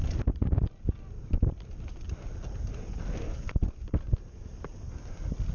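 Wind buffeting the microphone as a Specialized Enduro mountain bike descends a dirt trail at speed, with the hiss of tyres on dirt and sharp knocks and rattles from the bike over bumps.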